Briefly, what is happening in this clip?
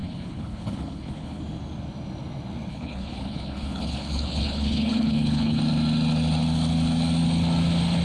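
Heavy diesel tractor-trailers hauling snow-loaded dump trailers drive past.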